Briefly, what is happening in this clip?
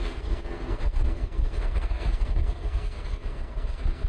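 Silver Airways ATR 42-600's twin turboprop engines and propellers running as the airliner rolls along the runway: a steady hum of several even tones over a fluttering low rumble.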